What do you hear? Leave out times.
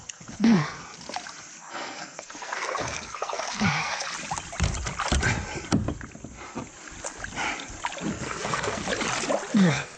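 Paddle strokes splashing and river water moving around a plastic sit-on-top kayak as it rides the current.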